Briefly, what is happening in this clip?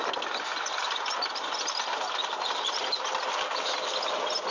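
Soviet T-34-76 tank driving.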